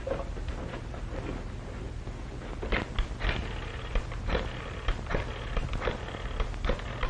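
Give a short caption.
Rotary telephone being dialed.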